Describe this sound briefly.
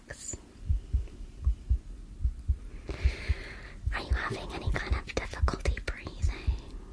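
A heartbeat heard through a stethoscope.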